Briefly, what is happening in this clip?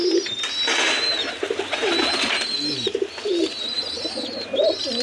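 Domestic pigeons cooing over and over in low, warbling phrases, with thin high calls above them.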